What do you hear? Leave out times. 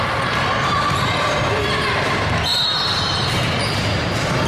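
Basketball game in a gym: a basketball dribbling on the court over a steady background of voices.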